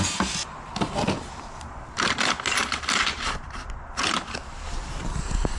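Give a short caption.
Scattered clicks and short clattering rattles of small hard objects being handled.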